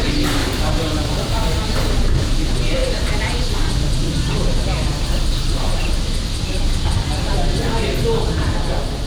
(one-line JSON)
{"title": "福星宮, Pingzhen Dist. - In the square of the temple", "date": "2017-07-28 09:30:00", "description": "In the square of the temple, Cicada cry, birds sound, traffic sound, Old man, The weather is very hot", "latitude": "24.91", "longitude": "121.21", "altitude": "169", "timezone": "Asia/Taipei"}